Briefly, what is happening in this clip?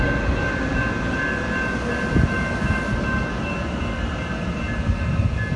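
RTD A Line Silverliner V electric commuter train rolling past close by: a steady rumble of wheels on rail with a high steady whine over it, and a few sharp knocks as wheels cross rail joints.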